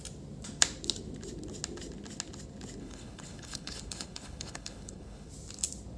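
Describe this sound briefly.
Small screwdriver working screws out of an HP ProBook 440 G4's bottom case.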